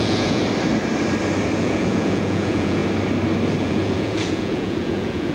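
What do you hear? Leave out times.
Passenger train coaches rolling past close by: a steady rumble.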